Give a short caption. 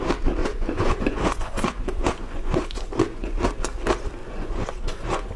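Close-miked biting and chewing of shaved ice coated in matcha powder: dense, continuous crunching and crackling.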